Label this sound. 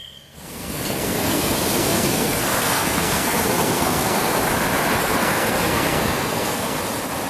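ocean waves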